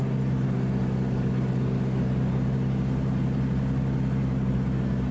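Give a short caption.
A vehicle's engine runs steadily, heard from inside the cabin while it drives along a dirt track.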